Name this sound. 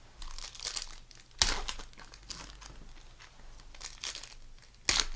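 card pack wrapper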